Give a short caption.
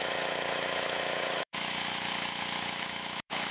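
Pressure washer running.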